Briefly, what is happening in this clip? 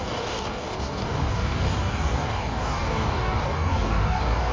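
Sightseeing bus engine rumbling in city traffic.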